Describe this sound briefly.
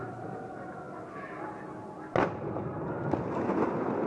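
Aerial fireworks going off.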